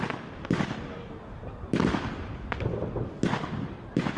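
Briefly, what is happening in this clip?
Fireworks bursting in a string of sharp bangs at irregular intervals.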